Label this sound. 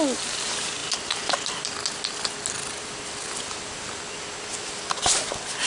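cat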